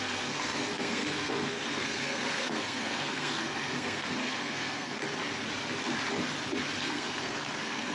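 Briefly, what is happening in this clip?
A pan of cowpea leaves and tomatoes sizzling steadily in oil while it is stirred. Light clicks of the spoon on the pan come now and then.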